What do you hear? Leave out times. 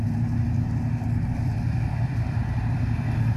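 Claas Tucano 320 combine harvester running steadily while harvesting wheat: a loud engine drone with the noise of threshing and straw spreading.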